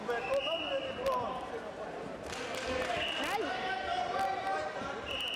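Wrestling bout on a mat in a sports hall: voices calling out from around the mat over sharp knocks and thuds of bodies and feet on the mat, with three short, steady high-pitched squeaks or whistle-like tones, the hall's echo on everything.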